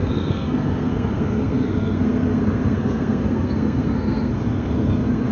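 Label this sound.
bird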